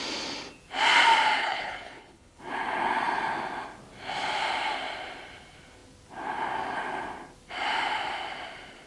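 A woman's loud breathing, in and out, about six breaths of a second or so each with short pauses between.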